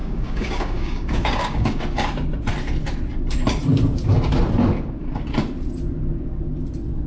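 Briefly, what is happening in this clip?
A frozen-food vending machine dispensing a pack of daifuku.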